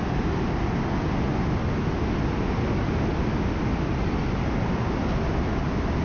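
The Rhine Falls, a broad waterfall, rushing over its rocks: a loud, steady wash of white water without a break.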